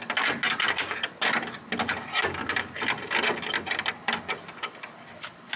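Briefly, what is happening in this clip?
Hammer striking wood in quick runs of blows.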